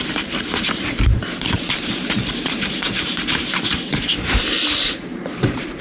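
Gypsy Queen baseball trading cards being flipped through by hand: a faint, irregular string of small clicks and rustles as cards slide off one another, with a soft thump about one and a half seconds in and a short hiss around four and a half seconds in.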